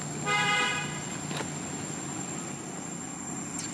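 A single short vehicle horn toot, steady in pitch and about half a second long, about half a second in, over a steady low background hum.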